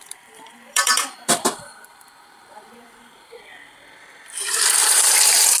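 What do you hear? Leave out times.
Marinated fish pieces sizzling and crackling in hot oil in a frying pan.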